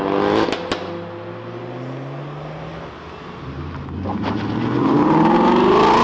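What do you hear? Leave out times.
Tuned cars, among them a VW Golf hatchback and a Ford Focus RS, accelerating hard one after another. Each engine revs up through the gears in rising sweeps, with short sharp cracks at several of the gear changes.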